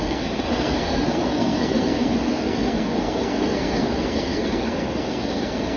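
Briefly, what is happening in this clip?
Freight train of tank cars, boxcars and autorack cars rolling steadily past about ten feet away.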